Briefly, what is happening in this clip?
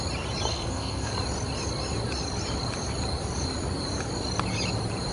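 Steady chorus of insects, a continuous high-pitched trill, with a few short runs of fainter chirps and a low background rumble.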